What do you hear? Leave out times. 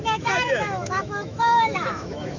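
Speech only.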